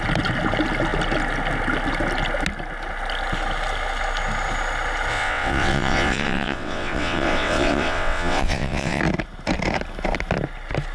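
Underwater sound through a camera housing: a steady hiss, with a scuba diver's exhaled bubbles gurgling twice, and a run of sharp clicks and knocks near the end.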